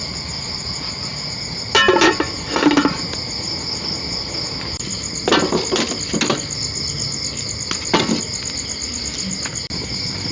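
Crickets and other insects chirping in a steady high-pitched chorus, pulsing in the second half. It is broken by a few short louder sounds about 1.5, 2.5, 5.5 and 7.5 seconds in.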